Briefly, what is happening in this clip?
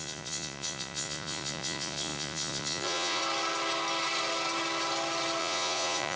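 Union Pacific diesel freight locomotive's air horn sounding four long blasts, each a chord of several notes, as the train approaches a grade crossing. A low rumble from the approaching train fills the gaps, and a crossing-signal bell rings steadily underneath.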